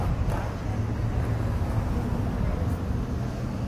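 Outdoor urban street ambience: a steady low mechanical hum with faint chatter of passing pedestrians.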